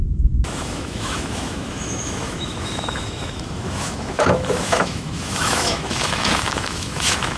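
A car's boot lid being opened by hand: a sharp clunk of the latch releasing about halfway through, then lighter clicks, rustling and footsteps as the lid lifts. A low rumble cuts off abruptly under half a second in.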